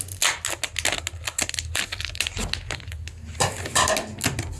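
Clear plastic protective film crinkling and crackling as it is peeled off a new smartphone, in many irregular small snaps, with a short rustling tear a little past three and a half seconds in.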